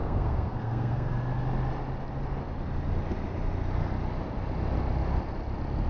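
Suzuki Gladius's V-twin engine pulling steadily while the motorcycle accelerates, under a constant rush of wind and road noise. The engine note dips briefly at the start, then holds steady.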